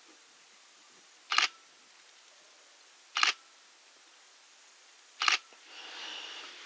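Camera shutter firing three times, about two seconds apart, each a quick double click. A soft hiss of noise swells after the third click.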